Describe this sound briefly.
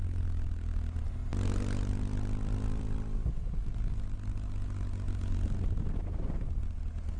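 Motorcycle engine heard from the bike's own onboard camera at road speed, its pitch rising and falling with the throttle, over a constant rush of wind noise. The sound shifts abruptly several times where clips are joined.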